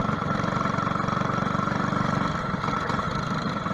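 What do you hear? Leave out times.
Onboard sound of a kart's Briggs & Stratton LO206 single-cylinder four-stroke engine running at low revs and idling.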